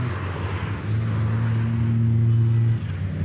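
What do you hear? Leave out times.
Racing trucks' heavy diesel engines running hard as they pass through a corner one after another. The engine notes step up and down.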